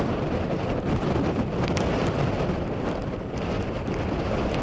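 Strong storm wind blowing across the microphone: a loud, steady, low rushing buffet with a few faint clicks.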